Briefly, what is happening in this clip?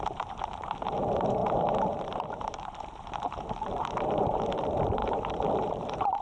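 A snorkeler breathing in and out through the snorkel, picked up muffled through the waterproof camera housing mounted on it, with gurgling water and a few small clicks.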